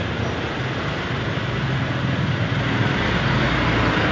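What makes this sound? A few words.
traffic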